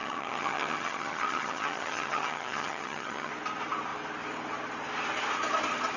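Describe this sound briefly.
Single-cylinder 8 hp diesel engine running steadily under load, driving an areca nut cracking machine, with the clatter of nuts being cracked in the drum.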